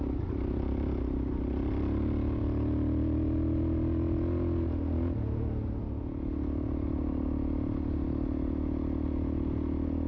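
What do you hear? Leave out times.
Suzuki DR-Z400S single-cylinder four-stroke dual-sport motorcycle engine running while riding, its pitch rising and falling with the throttle.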